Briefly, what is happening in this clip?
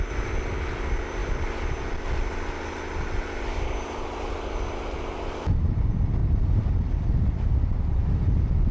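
Boat engine running steadily under way, buried in a heavy low rush of wind and water.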